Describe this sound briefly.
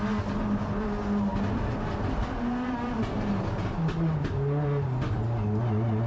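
Mitsubishi Lancer Evo X race car's turbocharged four-cylinder engine heard from inside the stripped cabin, pulling hard through the gears.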